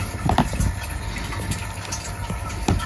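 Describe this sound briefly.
Irregular soft knocks and taps as a cat plays with a hand inside a plastic laundry basket, its body and paws bumping the basket.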